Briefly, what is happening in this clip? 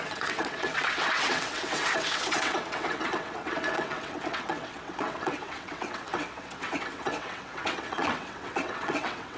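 Steam traction engine running at low speed: a busy, irregular clanking and clinking of its gearing and motion.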